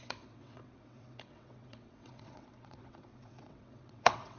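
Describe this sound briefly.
Needle-nose pliers working the metal pin in a high-heel shoe's heel, making a few faint small clicks.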